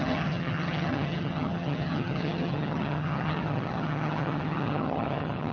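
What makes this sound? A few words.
propeller aircraft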